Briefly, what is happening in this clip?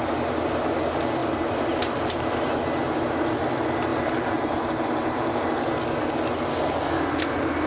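Steady cabin noise inside a Boeing 737-800 climbing after take-off: the drone of its CFM56 turbofan engines mixed with rushing airflow, with a couple of faint clicks.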